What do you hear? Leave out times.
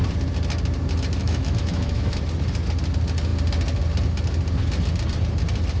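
Diesel locomotive engine running steadily under load, heard from the cab, with wheels clicking on the rails.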